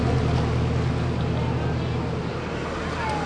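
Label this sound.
boat engine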